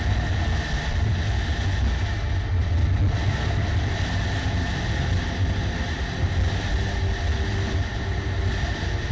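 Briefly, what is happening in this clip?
Motorcycle riding at speed on a gravel road, heard from a helmet camera: a steady engine drone buried in heavy wind rush on the microphone.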